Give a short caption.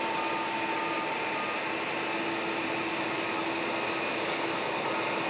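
Twin jet engines of a Boeing 777 airliner running as it rolls out and slows on a wet runway after touchdown: a steady whine and hum over a haze of noise.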